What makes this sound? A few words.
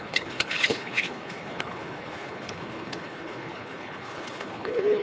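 glass bottle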